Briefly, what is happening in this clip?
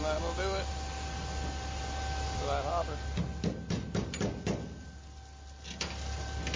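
Soybeans pouring out of a hopper trailer's gate into a grated grain pit: a steady hiss of falling grain over a low machinery hum.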